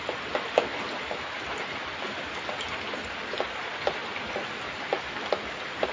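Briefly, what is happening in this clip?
A cow being milked by hand into a plastic bucket.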